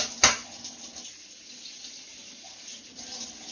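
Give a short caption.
Sharp clacks of kitchenware being handled.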